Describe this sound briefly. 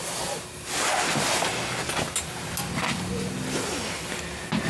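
Handling noises at a shotshell reloading bench.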